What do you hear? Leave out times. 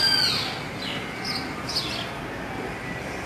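Birds calling and chirping.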